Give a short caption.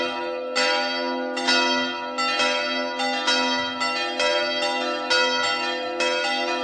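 Church bells ringing in a steady peal.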